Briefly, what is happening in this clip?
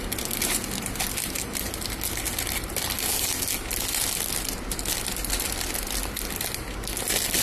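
Plastic packaging crinkling and rustling as it is unwrapped by hand.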